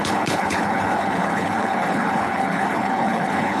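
Cheap electric stand mixer running steadily, its beater turning through a bowl of bicarb soda mix, with a few sharp clicks in the first second.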